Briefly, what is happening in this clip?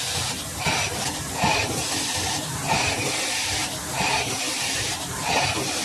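Automatic cup screen printing machine cycling: air hisses in an even, repeating rhythm, from its pneumatic cylinders exhausting with each stroke, over the continuous running of the mechanism.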